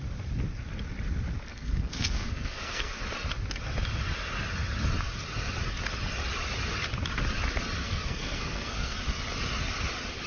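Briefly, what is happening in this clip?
Mountain bike rolling down a dirt trail: wind rushing over the microphone and steady tyre noise, with a few sharp knocks from the bike over bumps.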